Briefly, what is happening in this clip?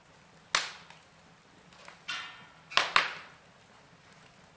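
Wood fire in a fireplace crackling, with a handful of sharp pops from the burning logs at irregular intervals.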